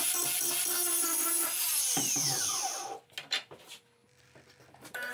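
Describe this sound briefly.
Makita 18V cordless angle grinder grinding steel held in locking pliers.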